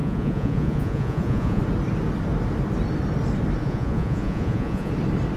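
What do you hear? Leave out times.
Steady running noise of a CRH (Hexie) high-speed train heard inside the passenger car at speed: a low rumble of wheels on rail and air rushing past.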